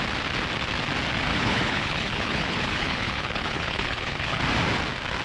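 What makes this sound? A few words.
firecrackers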